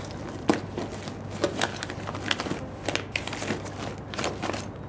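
Someone rummaging through a bag: irregular rustling, crinkling and small knocks of things being shifted about as it is searched.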